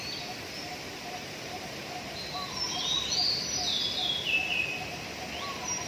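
Small birds chirping, with a quick series of falling notes in the middle, over the steady background noise of the city.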